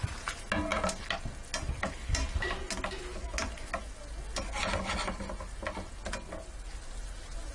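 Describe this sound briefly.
Asparagus and other vegetables sizzling in a stainless steel frying pan while a slotted spatula tosses and stirs them, with many irregular scrapes and knocks of the spatula against the pan.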